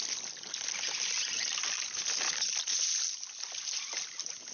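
Sea water splashing and trickling around a kayak as a hooked sea bass is brought alongside, with many small clicks and knocks scattered through it.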